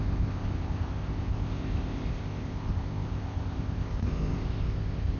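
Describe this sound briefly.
Road traffic on a busy city avenue.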